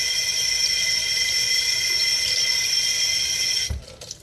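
Kitchen tap running, water streaming into the sink as a glass cup is rinsed under it, with a steady hiss. About four seconds in the water stops suddenly with a short low knock.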